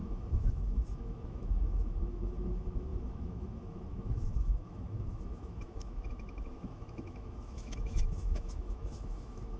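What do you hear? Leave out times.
A car being driven, heard from inside the cabin: a low, uneven road and engine rumble that swells and fades as it goes.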